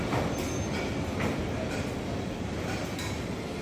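Steady rumbling machinery noise at a heavy industrial plant, with scattered metallic clinks and knocks.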